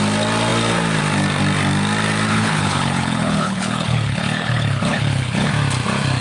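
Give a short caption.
Small motorcycle engine revving hard and unevenly as the bike is worked free of a muddy rut, its pitch rising and falling.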